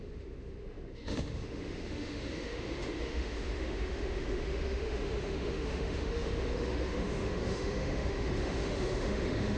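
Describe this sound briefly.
Taipei Metro train noise.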